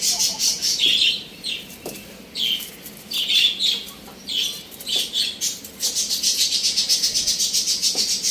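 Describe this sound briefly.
A group of young chickens peeping and chirping rapidly, many calls overlapping without pause.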